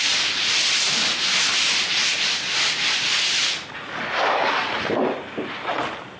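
A hand rubbing briskly over a blotter sheet laid on dampened printmaking paper, about three swishing strokes a second, pressing excess water out of the paper. The rubbing stops about four seconds in, followed by a few louder paper rustles, the sharpest about five seconds in.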